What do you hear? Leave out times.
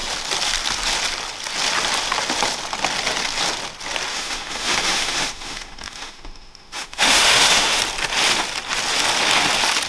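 Dry plant material rustling and crinkling as it is handled, with a couple of sharp knocks.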